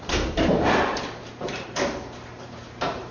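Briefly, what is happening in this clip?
Quick running footsteps and rustling.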